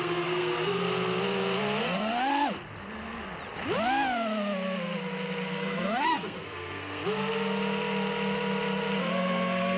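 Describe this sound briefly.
FPV quadcopter's brushless motors whining.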